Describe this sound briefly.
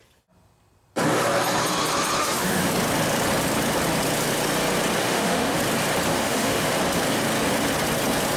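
A Craftsman two-stage snowblower's four-stroke engine running steadily at speed, warming up so the oil is thin enough to drain.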